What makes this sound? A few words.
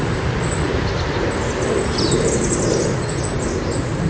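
birds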